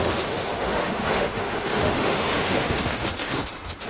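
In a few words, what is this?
pouring feed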